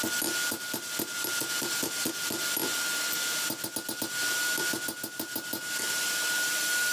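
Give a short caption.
Hand hammer striking the steel of a lawnmower blade on an anvil while forging it.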